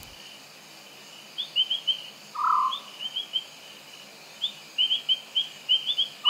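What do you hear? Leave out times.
Wild animal calls in the bush.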